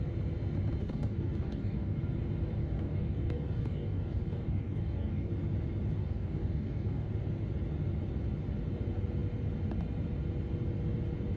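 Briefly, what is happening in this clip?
Twin-engine jet airliner heard from inside the passenger cabin during final approach and the landing roll: a steady rumble of engines and airflow, with several steady whining engine tones above it.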